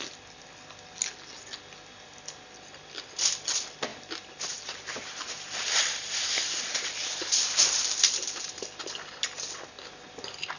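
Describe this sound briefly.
A person biting and chewing fried fish.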